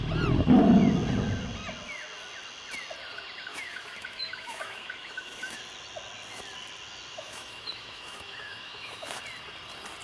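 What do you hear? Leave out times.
Rainforest ambience: a steady high insect drone.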